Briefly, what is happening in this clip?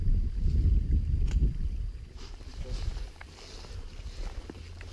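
Footsteps crunching through snow-covered dry leaves while a black bear carcass is dragged on a rope over the forest floor, with scattered snaps and rustles.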